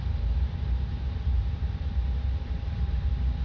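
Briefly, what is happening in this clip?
Steady low engine rumble heard from inside a bus that rolls to a halt and idles.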